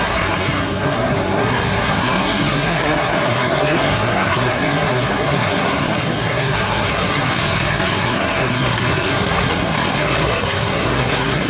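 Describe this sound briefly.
Light helicopter hovering with a tree-trimming saw slung below it on a long line, clearing a power-line corridor. The rotor and engine run steadily, with several steady hum tones under the broad noise.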